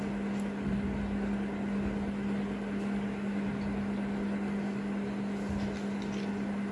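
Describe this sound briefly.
A steady low hum over an even background of noise, like a fan or small motor running.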